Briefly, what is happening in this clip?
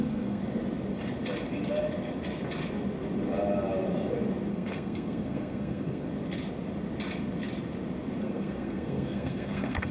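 Low background chatter of a roomful of people, with many scattered sharp clicks of press camera shutters.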